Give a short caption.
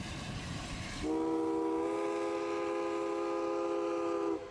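Heritage passenger train rolling past with a steady rushing noise of wheels on the rails.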